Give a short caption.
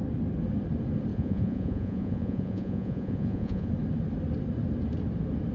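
Steady cabin noise inside an Airbus A320 in its climb after takeoff: jet engine drone and rushing airflow make a loud, even rumble, with a faint steady hum on top.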